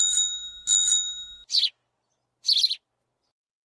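Bicycle bell rung twice, the two rings a little under a second apart, followed by two short high bird chirps about a second apart.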